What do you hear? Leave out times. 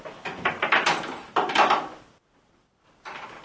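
Irregular knocks and clicks from handling a bread machine as it is set up, the plastic lid and controls being worked.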